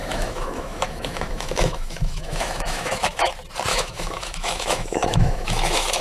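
Trading-card packs in crinkly wrappers rustling and crackling as a stack of them is lifted out of a cardboard hobby box and set down, with a few soft knocks of packs and cardboard, the loudest near the end.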